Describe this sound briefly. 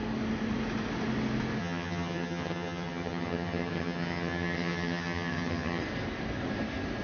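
Electric double-deck passenger trains rolling slowly through a station: a steady rumble of wheels on rail with a low electric hum and thin, high wheel squeals now and then.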